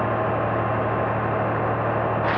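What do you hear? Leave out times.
Construction-site machinery engine running steadily with a low hum and a faint whine.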